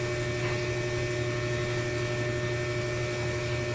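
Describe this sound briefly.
Steady electrical hum with a few faint, higher steady tones over it: room tone.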